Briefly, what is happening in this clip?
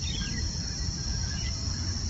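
Steady high-pitched drone of an insect chorus over a low rumble.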